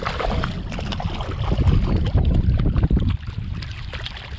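A hooked trout thrashing and splashing at the water's surface as it is reeled in, with wind rumbling on the microphone, heaviest in the middle.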